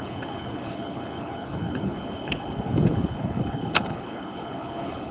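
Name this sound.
ambient noise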